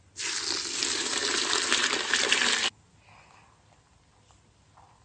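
Water poured into a bucket of dried, chopped madder root: a steady rush that cuts off abruptly about three seconds in.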